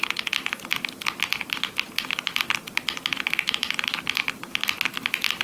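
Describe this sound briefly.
Fast continuous typing on a QK60 mechanical keyboard with lubed and filmed KTT Strawberry linear switches, an aluminium plate, full foam and ABS dye-sub keycaps: a dense run of keystroke clacks.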